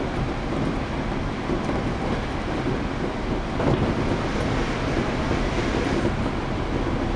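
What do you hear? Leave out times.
Running noise of a Hankyu 8300 series electric train, heard from inside the passenger car.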